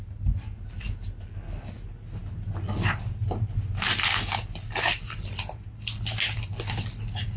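A plastic potato-chip bag crinkling and crackling as it is picked up and handled, starting about two and a half seconds in and loudest around four to five seconds in.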